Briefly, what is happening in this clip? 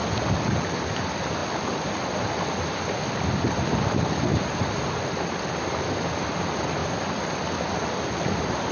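Water rushing and splashing down a small stepped cascade into a foaming pool. It is a steady rush, with a few brief low rumbles.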